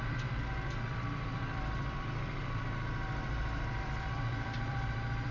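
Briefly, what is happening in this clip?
New Holland TD85 tractor's turbocharged diesel engine running steadily under load, heard from inside the cab, as it pulls a disc harrow through ploughed ground. A steady whine of the turbo sits over the engine's low hum.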